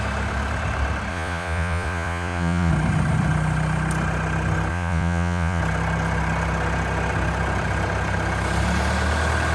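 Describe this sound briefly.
Caterpillar 262B skid steer's diesel engine running steadily as the machine is driven.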